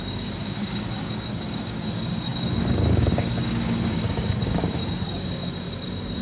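4x4 SUV engine working under load as the vehicle pushes through deep mud, swelling louder about halfway through as the revs rise.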